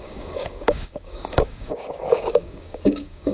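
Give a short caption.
Stanley hand rivet gun being worked on a pop rivet against a steel feeder barrel: a run of metallic clicks and clacks from the gun's jaws and handles.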